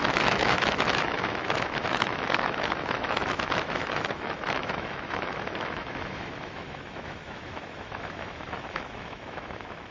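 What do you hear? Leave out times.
Car driving, with steady road and wind noise that crackles on the microphone.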